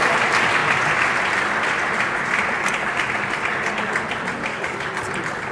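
Audience applauding a point in a table tennis match, the clapping dying away over several seconds.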